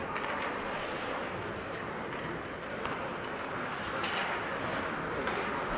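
Steady din of a game in progress, with a few faint sharp knocks.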